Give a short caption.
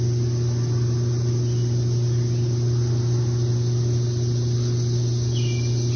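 Summer woodland ambience: a steady high-pitched insect drone.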